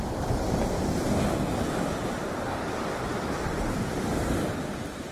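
Steady rush of sea surf breaking and washing over shallow sandbars, with wind, easing slightly near the end.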